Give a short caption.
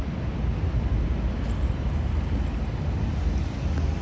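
Steady low rumble of city street traffic while a CAF Urbos 3 light rail tram approaches slowly along its track.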